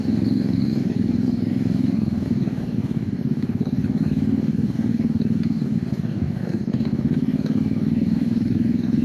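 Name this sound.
small engine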